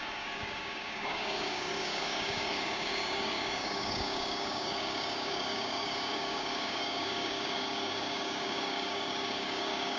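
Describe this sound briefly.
Hempel copy lathe running, its cutters turning a wooden spindle: a steady machine hum with the hiss of wood being shaved away.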